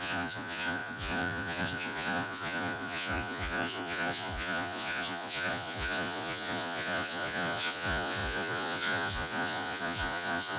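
Old stationary diesel engine with a large spoked flywheel running slowly, firing in low, unevenly spaced thuds about once a second over a continuous mechanical clatter. It is driving a well water pump.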